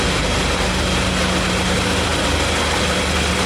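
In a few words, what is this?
machine hum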